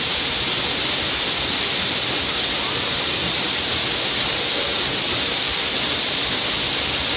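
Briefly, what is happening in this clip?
Waterfall pouring into a rock pool: a steady, even rush of falling water with a bright hiss.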